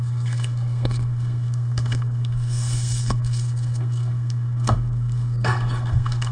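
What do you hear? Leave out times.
Trading cards being handled and laid down on a playmat.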